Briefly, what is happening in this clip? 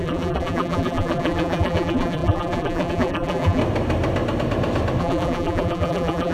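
Heavy construction machinery on bridge demolition work running steadily with a fast, rattling pulse.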